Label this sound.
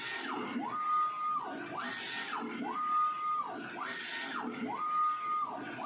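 printer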